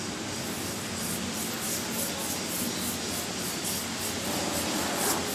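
Paintbrush loaded with sky-blue paint being brushed back and forth across paper: soft, quick, repeated scratchy strokes, several a second, starting about a second in, over a steady hiss.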